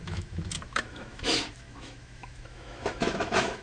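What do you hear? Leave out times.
Plastic LEGO Technic parts on an RC truck chassis clicking and rattling in quick irregular strokes.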